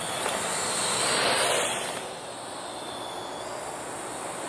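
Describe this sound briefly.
Parrot AR.Drone 2.0 quadcopter's electric motors and propellers whirring in flight, a high whine over a rushing noise.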